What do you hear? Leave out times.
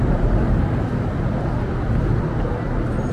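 Street traffic with a bus engine running close by.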